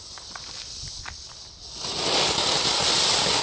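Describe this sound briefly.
Keller 'Vulkan' ground fountain spraying sparks.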